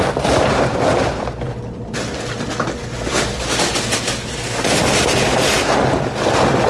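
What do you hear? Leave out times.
Paper rustling and crinkling as a paper gift bag and tissue paper are handled, in irregular bursts.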